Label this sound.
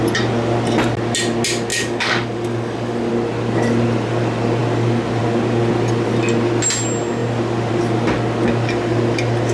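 compressor piston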